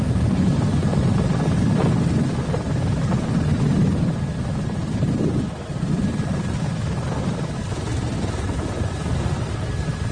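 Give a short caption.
Steady helicopter engine and rotor noise, heard from on board.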